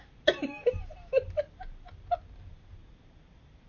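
A woman's voice trailing off: a string of short, soft vocal sounds that grow fainter and stop about two and a half seconds in, then near silence.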